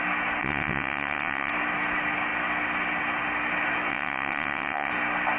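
Receiver hiss from a Yaesu FT-225RD 2 m transceiver's speaker on an open single-sideband channel, cut off above about 3 kHz, with a steady low hum under it. A short low thump comes a little over half a second in.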